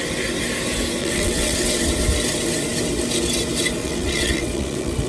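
Potter's wheel spinning with a steady low motor hum, while wet hands press and rub slippery clay as it is centered, making a soft, wet hissing rub.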